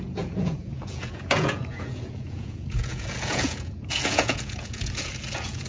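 Plastic-packaged merchandise rustling and crinkling as a hand rummages through items on a store shelf, coming in uneven spells.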